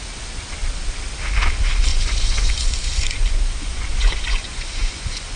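A spinning rod being cast: rustling handling, then a short hiss of line running off the reel about one and a half seconds in, over a low rumble.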